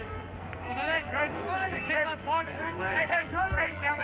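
Speech: voices talking, over a steady low background rumble.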